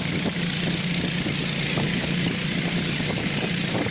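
A motorboat's engine running at a steady pace, a constant low drone under an even hiss of wind and water.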